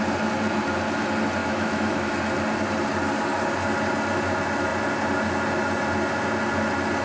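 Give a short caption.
Brown & Sharpe milling machine running its spindle at about 250 RPM, spinning a Wohlhaupter boring and facing head with the head's automatic feed engaged and no cut being taken.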